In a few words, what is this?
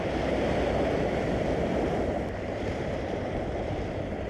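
ocean waves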